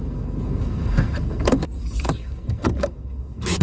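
Hyundai Getz hatchback's engine idling steadily, with several short clicks and knocks over it.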